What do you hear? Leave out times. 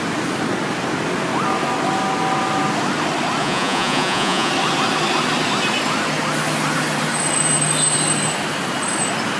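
Ambulance siren in a fast yelp, sweeping rapidly up and down over and over, above the steady noise of heavy road traffic.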